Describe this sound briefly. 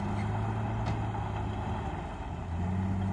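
Heavy diesel engine of an earthmoving machine running hard.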